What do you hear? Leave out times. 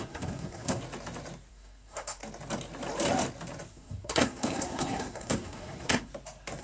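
Bernette electric sewing machine stitching a dense zigzag seam in several short runs with brief stops.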